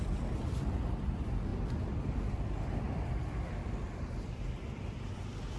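Wind buffeting the microphone of a handheld phone in a snowstorm: a loud, unsteady low noise with no clear tones in it.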